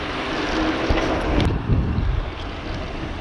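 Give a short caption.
Wind buffeting the microphone of a camera on a moving bicycle, over tyre and road rumble.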